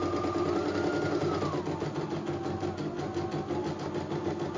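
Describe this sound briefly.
CNY E900 computerized embroidery machine stitching in its hoop: a rapid, even needle clatter over the motor's whine.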